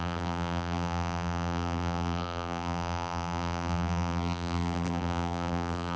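Steady low drone of a distant engine, with a few faint clicks near the end.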